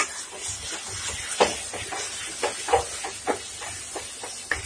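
Wooden spatula stirring and scraping a thick mixture of grated bottle gourd and khoya in a non-stick kadhai, in irregular short strokes over a steady hiss of frying in ghee.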